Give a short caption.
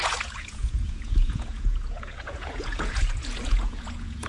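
Water swishing and splashing around a fishing kayak on a creek, over a low steady rumble.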